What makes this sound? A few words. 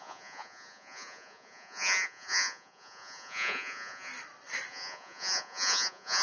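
animal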